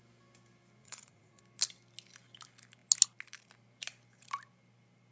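Eggs being cracked into a glass bowl: a scattered series of sharp shell cracks and crackles, the loudest a quick double crack about three seconds in.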